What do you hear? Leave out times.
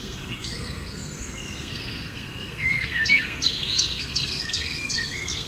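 Several birds chirping and singing, with quick rising and falling chirps and rapid trills, over a faint steady background noise.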